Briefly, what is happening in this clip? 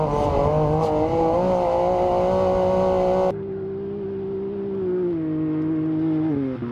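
Can-Am Maverick X3 side-by-side's turbocharged three-cylinder engine running hard in the dunes, its pitch rising and falling with the throttle.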